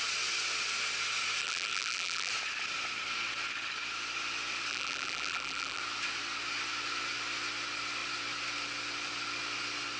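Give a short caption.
Boat's outboard motor running steadily at cruising speed, a constant drone with a whine over it.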